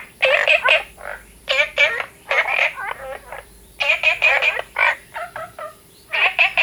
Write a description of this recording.
Frogs chirping, Ecological pool, Zoom H2n MS+XY